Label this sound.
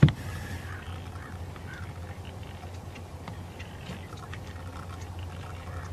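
birds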